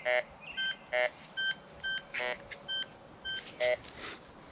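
Ricomax three-tone metal detector beeping as its coil sweeps over a regular quarter: short beeps about twice a second, some in a lower tone and some in a higher one. The high tone is the coin-range signal the detector is meant to give for a quarter.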